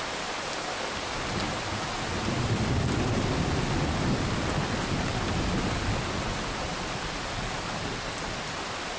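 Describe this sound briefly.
Thunderstorm with steady rain and rolling thunder.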